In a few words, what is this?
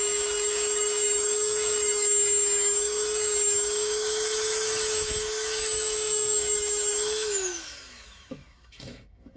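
power tool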